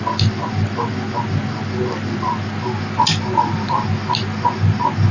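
Hands mixing rice and curry on steel plates, with soft repeated ticks and a few sharp clinks of fingers against the metal, over a steady hum.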